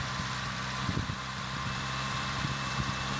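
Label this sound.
tractor engine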